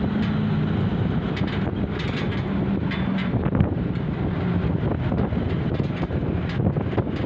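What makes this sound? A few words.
truck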